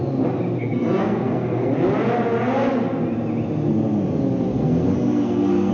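Stunt sport motorcycle's engine revving as it is ridden, the revs rising and falling in waves for several seconds before settling near the end.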